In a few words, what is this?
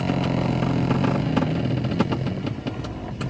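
seat motor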